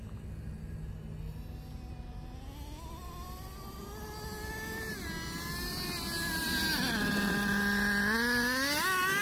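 Traxxas T-Maxx 3.3 nitro RC truck's small two-stroke glow engine revving as it drives: the pitch climbs, drops back, then climbs steeply to its loudest before cutting off suddenly near the end. The engine is running on a freshly fitted carburetor.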